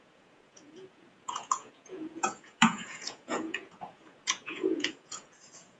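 Eating sounds: a steel spoon clinking and scraping on a stainless steel plate, with chewing of pasta. After a quiet start, a run of short sharp clicks begins about one and a half seconds in.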